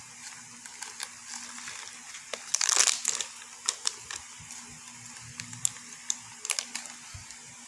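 Plastic supplement pouch crinkling and rustling in the hand while capsules are shaken out. There is a louder burst of crinkling about two and a half seconds in and a few sharp clicks after it, and it settles down in the last couple of seconds.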